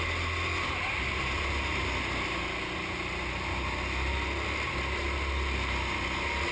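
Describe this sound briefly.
Go-kart running at race pace, its motor pitch rising and falling with speed through the corners, under a low, pulsing wind rumble on the helmet-mounted camera.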